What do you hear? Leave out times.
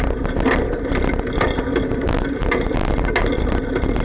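Bicycle ride over pavement heard through an action camera's sealed waterproof case: a steady rumble of vibration with frequent sharp clacks and bumps passed up through the bike.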